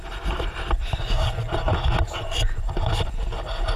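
Mountain bike rolling over a rough dirt track: the tyres crunch and scrape over the dirt and the bike rattles, with a steady low rumble underneath. A few sharp knocks come about two seconds in, the loudest moment.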